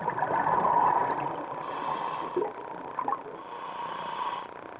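Scuba diver breathing underwater through a regulator: a burst of exhaled bubbles gurgling and crackling in the first second or so, then two hissing breaths through the regulator. A faint steady whine runs underneath.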